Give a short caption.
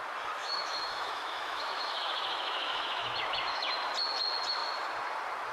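Birds chirping and trilling over a soft, steady rushing hiss that slowly grows louder; a thin high whistle comes and goes.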